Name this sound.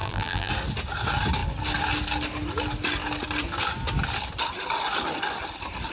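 shovel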